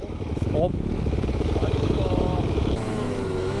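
Small two-stroke motocross bike engines, a KTM 65 among them, running at a low idle with a dense rapid beat. About three seconds in, the sound changes to one engine running higher, its pitch rising and falling as it rides off.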